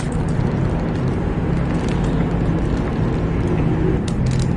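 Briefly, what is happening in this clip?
Steady low mechanical hum with many scattered clicks and light clatter on top.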